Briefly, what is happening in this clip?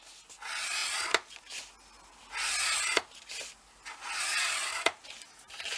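A scoring stylus drawn again and again through cardstock along the grooves of a scoring board.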